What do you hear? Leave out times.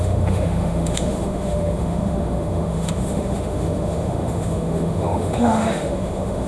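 Steady low hum of distant road traffic.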